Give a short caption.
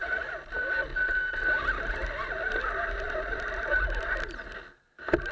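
Onboard sound of a radio-controlled off-road truck: its motor and gears whining, the pitch wavering with throttle and load.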